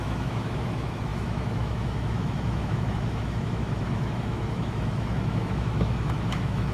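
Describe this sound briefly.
Homemade electric-motor-driven crank-and-linkage magnet machine running steadily, spinning its scooter-motor generators.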